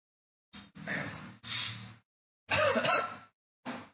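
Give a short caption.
A person's voice in a video call: five short, breathy bursts of sound, cut to dead silence between them.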